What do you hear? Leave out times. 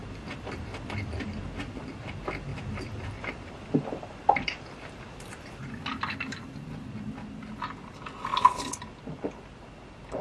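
Close-up chewing of a fast-food burger, with wet mouth clicks and squishes.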